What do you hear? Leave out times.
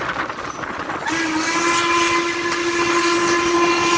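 Chesapeake & Ohio #1309, a 2-6-6-2 Mallet steam locomotive, first heard running with its train.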